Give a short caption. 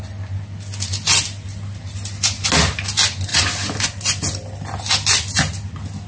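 A knife slicing the kernels off a cob of sweet corn over a plastic bowl: a long run of short, irregular scraping strokes. A steady low hum runs underneath.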